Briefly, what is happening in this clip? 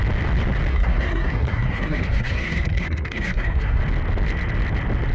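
Wind rushing over the microphone of a camera mounted on a moving motorcycle, a steady loud rumble with the BMW G 650 GS Sertão's single-cylinder engine running underneath.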